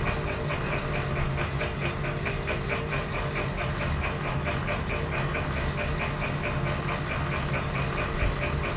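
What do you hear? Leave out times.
A machine running steadily.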